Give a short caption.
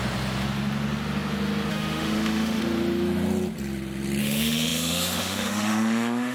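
Sports car engines accelerating past.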